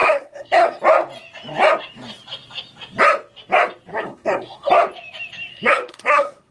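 English Springer Spaniel barking in play: about a dozen short, loud barks at irregular intervals, with a brief pause shortly before the last one.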